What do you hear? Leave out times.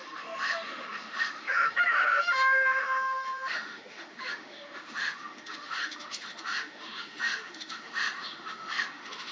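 Outdoor morning bird chorus: many birds calling in quick, overlapping chirps.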